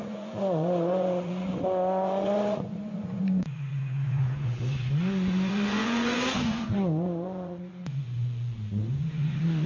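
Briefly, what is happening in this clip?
Rally car engine at full throttle, its pitch climbing and falling again and again as it revs up, shifts and lifts for the bends.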